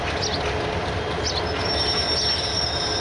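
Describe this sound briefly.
Train running along the track: steady rumble and rattle of the carriages.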